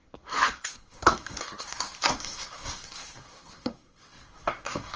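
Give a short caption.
Plastic shrink-wrap and packaging of a trading-card hobby box being torn and crinkled open: a run of irregular rips and rustles, with the cardboard box and foam insert handled.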